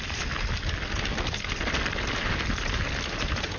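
Wind buffeting an action camera's microphone as a mountain bike rolls fast down a dirt singletrack, with tyre noise on the trail and frequent small rattles and clicks from the bike.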